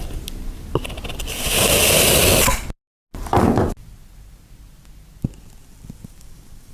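Grainy hissing and crumbling of moldable play sand being worked. It swells to its loudest and ends in a sharp click just under three seconds in, and a short burst of the same comes after a brief break. Then only faint light taps follow as a metal scoop meets the sand.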